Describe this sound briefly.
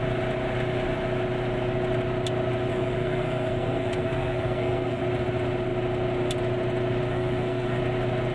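Goggomobil's air-cooled two-stroke twin engine running at a steady cruising speed, heard from inside the car with road and wind noise. The engine note holds an even pitch throughout.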